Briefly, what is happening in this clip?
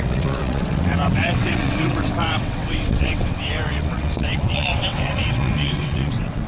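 A steady low engine drone, with indistinct voices talking faintly underneath it.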